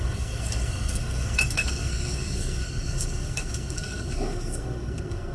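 Marinated chicken wings sizzling faintly on a charcoal grill's wire rack over the hot coals, with one sharp metallic clink about one and a half seconds in and a low rumble underneath.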